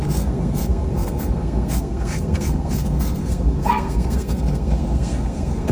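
A pen scratching on paper in many quick, short strokes while inking a drawing. About four seconds in there is one brief high-pitched whine.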